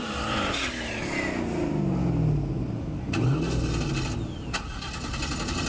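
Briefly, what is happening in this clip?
Fourth-generation Camaro's LS1 V8 at the drag-strip start line.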